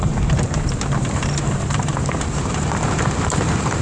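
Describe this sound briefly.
A car driving over a loose gravel and cinder track, heard from inside the cabin: a steady low engine and road rumble with a constant crackle of gravel under the tyres.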